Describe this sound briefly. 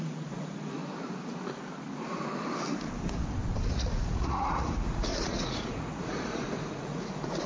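Sticks and brush being handled and moved by hand: scattered rustling with several sharp cracks and snaps.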